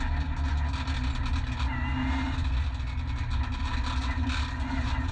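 Renault Mégane N4 rally car's engine running hard and steady under load, heard from inside the stripped cockpit together with tyre and road noise.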